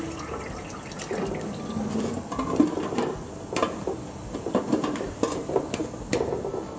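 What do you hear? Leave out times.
Water poured from a plastic measuring jug into a metal steamer pot, splashing and gurgling as the pot fills, with a few sharp knocks along the way.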